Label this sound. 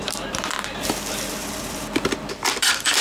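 skate wheel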